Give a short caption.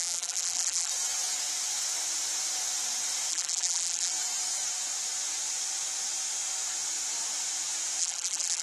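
Rig-mounted diamond core drill running steadily under load as its water-cooled core bit cuts down through a concrete floor slab: a loud, even high-pitched whirring hiss with a faint steady hum beneath.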